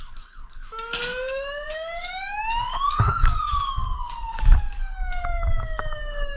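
A siren winds up in pitch for about two seconds, then slowly winds down over about four seconds, with scattered sharp clicks throughout.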